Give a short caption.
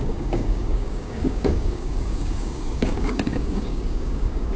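Boom sprayer running with its engine and pump going, a steady low drone while the tank mix is agitated to a foam, with several short clicks and knocks from handling.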